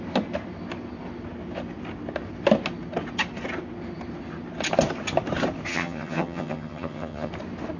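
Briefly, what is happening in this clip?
Stiff printed cardboard being handled and folded, its tabs worked into slots: irregular scrapes, creaks and sharp taps, over a steady low hum.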